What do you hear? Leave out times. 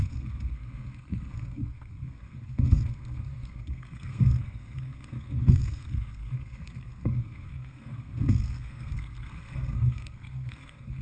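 Sliding-seat sculling boat being rowed at a steady pace.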